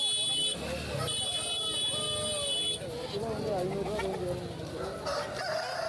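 Roosters calling in a crowded poultry market, with people talking. A steady shrill tone sounds twice, the second time cutting off about three seconds in.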